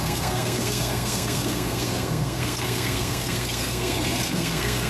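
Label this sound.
water tap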